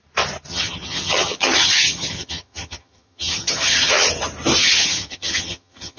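Air hissing in several short bursts at the neck of a long latex modelling balloon that was pumped too full.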